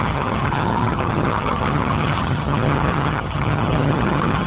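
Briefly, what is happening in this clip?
Mountain bike speeding downhill on a rocky dirt trail: wind buffeting the camera microphone and tyres rumbling over the dirt, with frequent short knocks and rattles from the bike over bumps.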